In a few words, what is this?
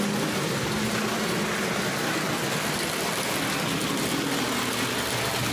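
model train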